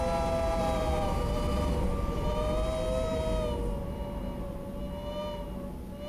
Dumfries, UK - whistling window seal ...
whistling window seal ... in double glazing unit ... olympus ls14 integral mics ... farmhouse tower ...